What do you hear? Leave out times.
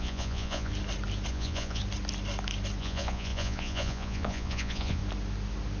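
A cat licking and eating fish off a wooden tabletop.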